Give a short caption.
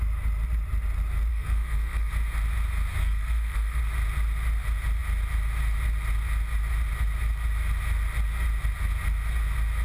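Wind buffeting an exposed camera microphone: a steady, loud low rumble that flickers but never stops.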